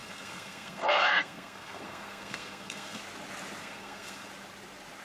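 African elephant trumpeting once, a short loud blast about half a second in, over a faint steady background hiss.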